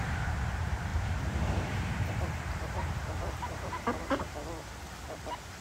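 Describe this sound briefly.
Domestic mallard ducks quacking.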